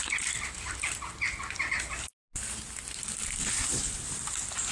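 Wet clay daub being scooped from a bucket and pressed and smoothed by hand onto a woven willow wattle panel: soft squelching and handling noises, with a few short high bird calls about one and a half seconds in. The sound drops out completely for a moment just after two seconds.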